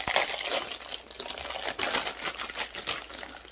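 Thin plastic packaging crinkling and crackling as it is pulled open, held in the teeth at first, then handled.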